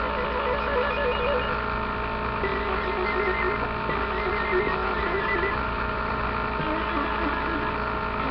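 Steady electrical hum, with a faint, distant voice wavering over it.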